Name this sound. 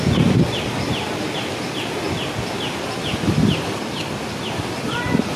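chirping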